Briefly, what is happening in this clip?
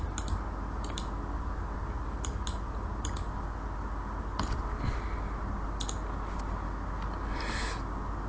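Scattered, irregular computer mouse clicks, faint and sharp, over a steady low hum.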